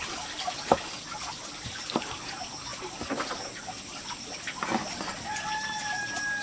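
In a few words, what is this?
cleaver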